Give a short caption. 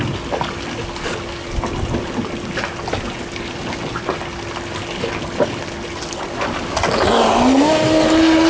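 Brushless electric motor (Feigao 380S, 4500 kV, on 3S 11.1 V) of an Aquacraft Mini Rio RC boat whining as it is throttled up.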